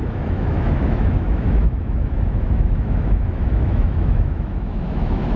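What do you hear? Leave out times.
Wind buffeting the microphone on the open deck of a moving ferry: a loud, steady low rumble, mixed with the ship's running noise and the wash of water.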